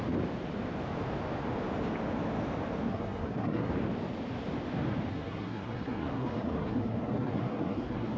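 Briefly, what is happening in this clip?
Steady rushing noise of a city street, with wind buffeting the microphone.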